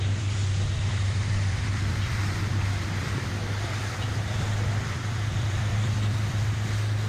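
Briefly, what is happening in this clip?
Motorboat engine running steadily at cruising speed, a constant low drone, under an even hiss of wind on the microphone and water along the hull.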